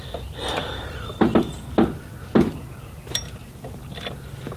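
Hydraulic floor jack being pumped by foot, its handle and pump giving a series of sharp metal clacks about half a second apart, the strongest four in the first half, then fainter ticks. The jack is raising the front hub so the new coilover can go up into place.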